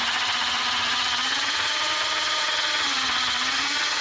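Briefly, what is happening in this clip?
Electric drill with a masonry bit boring into hardened foundry mix. The motor whine sags and recovers in pitch as the bit loads up.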